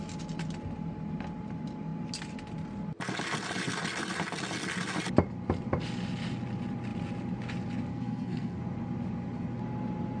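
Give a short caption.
Coffee beans rattling into a wooden hand coffee grinder.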